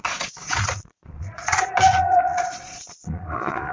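Crepe paper rustling and crinkling in the hands as it is handled, in short scattered bursts. A drawn-out pitched call sounds in the background about halfway through, and another one near the end.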